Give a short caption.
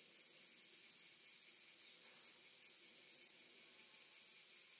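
Steady, high-pitched trilling of a chorus of singing insects such as crickets, unbroken throughout.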